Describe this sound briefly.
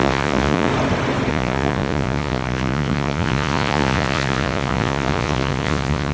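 Sea water washing and splashing against rocks.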